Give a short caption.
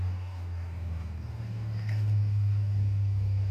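A vehicle engine running with a steady low hum.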